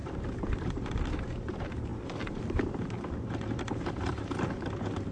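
Electric mobility scooter rolling along a rough asphalt street: a faint steady motor whine over a low hum and the fine crackle of small tyres on the pavement.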